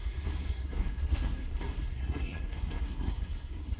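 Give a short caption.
Freight train of open gondola wagons rolling slowly past: a steady rumble with wheels clicking over rail joints and a few brief high wheel squeals. The sound fades as the tail of the train moves away.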